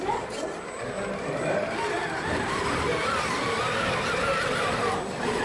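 Scale RC rock crawler's electric motor and geared drivetrain whining as it climbs over rocks, the pitch wavering up and down with the throttle.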